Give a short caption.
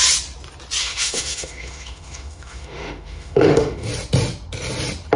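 Hand-sanding carbon build-up off a piston crown: short rasping strokes.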